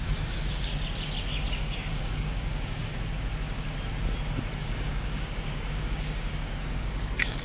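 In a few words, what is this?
bird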